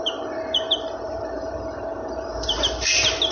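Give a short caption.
Young caged birds giving short, high chirps, singly and in quick pairs, over a steady low hum.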